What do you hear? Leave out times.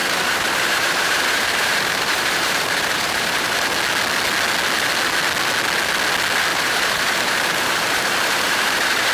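Flex-wing microlight trike in steady cruise: the engine and propeller drone on without change, mixed with heavy wind rush over the open cockpit. A constant high whine runs through it.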